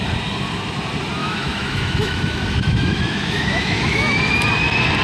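An Airbus A320's twin jet engines spooling up to take-off thrust: a whine rises steadily in pitch for about five seconds and then holds, over a low engine rumble.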